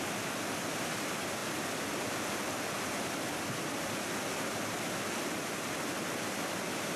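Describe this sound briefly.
Debris flow of muddy water and rock slurry running down a gully in morainic deposit, giving a loud, steady rushing noise with no distinct knocks standing out.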